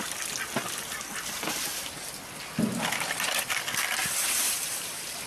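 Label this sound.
duck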